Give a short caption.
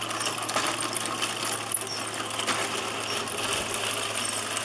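Electric drive motors and gearing of a scratch-built 1:6 scale radio-controlled M113 model whining steadily as it drives, with no sound unit fitted yet. Its tracks crunch and click over gravel.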